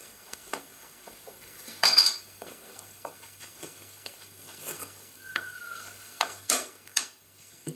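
Scattered sharp clicks and clacks of small plastic Mini LUK tiles, their plastic case and a pencil on a wooden tabletop, with one louder ringing clink about one and a half seconds in.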